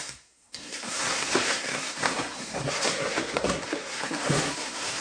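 Rustling and crinkling of packaging, with many small irregular crackles and taps: bubble wrap, tissue paper and a cardboard gift box being handled and searched through.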